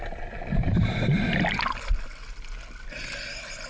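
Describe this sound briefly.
Sea water sloshing and splashing around a camera held right at the surface as a swimmer moves through it, in several loud, uneven bursts.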